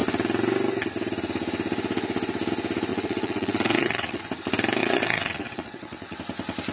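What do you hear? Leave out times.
Honda CT70 minibike's new 110 cc engine running, its sound rising and falling several times.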